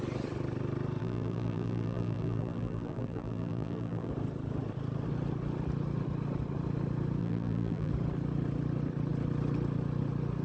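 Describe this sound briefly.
Motorcycle engine running at a steady cruising speed, with road and wind noise.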